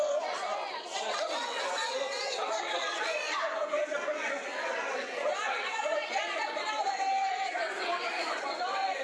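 Many voices talking over one another in a large hall, a loud, continuous jumble of overlapping speech among council members arguing.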